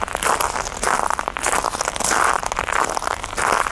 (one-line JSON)
{"title": "Cadzand, Nederlands - Walking on shells", "date": "2019-02-17 09:50:00", "description": "On the large Cadzand beach, walking on the shells during the low tide.", "latitude": "51.39", "longitude": "3.41", "timezone": "GMT+1"}